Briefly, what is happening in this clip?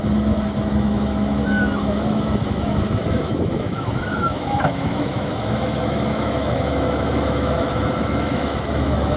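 Doosan DX140W wheeled excavator's diesel engine running steadily at close range as the machine works and moves, with a few faint brief squeaks above the engine note.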